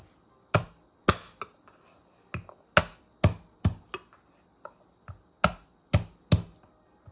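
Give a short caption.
Steel cleaver coming down hard on a wooden cutting board about twenty times at an uneven pace, smashing and chopping garlic cloves.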